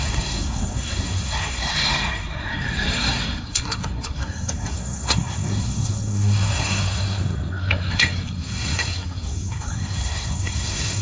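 Chickens clucking in the background, with a few sharp metallic clicks from a 14 mm open-end wrench on the clutch-cable adjusting nut. A very high-pitched hiss comes and goes three times.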